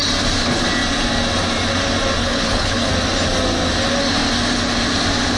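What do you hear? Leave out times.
Caterpillar 320D hydraulic excavator's diesel engine running steadily under load as it digs and swings.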